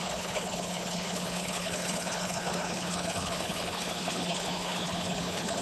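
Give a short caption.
Radio-controlled 6x6 truck with a snowblower attachment running as it clears snow: a steady mechanical hum and whir over an even hiss.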